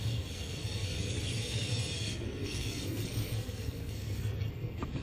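Freight train of tank wagons rolling past at close range: a steady rumble of steel wheels on the rails, with a few sharp clicks near the end.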